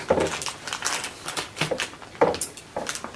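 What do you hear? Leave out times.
Plastic bag crinkling and rustling as it is handled, with irregular short clicks and taps.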